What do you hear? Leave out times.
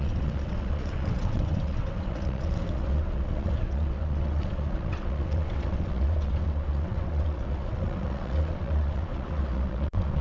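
Steady street traffic from the road beside a bike path, heard from a moving bicycle: a constant deep rumble with no single event standing out.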